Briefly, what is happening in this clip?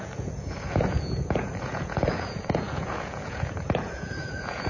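Fireworks going off one after another in an irregular string of sharp bangs.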